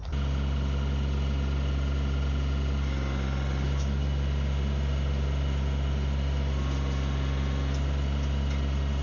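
Kioti CK4020 compact tractor's diesel engine running at a steady speed, coming in suddenly just after the start, while its hydraulics lift the rear-mounted flail mower.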